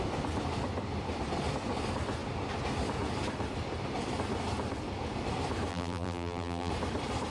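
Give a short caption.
Freight train of container wagons approaching and rolling past.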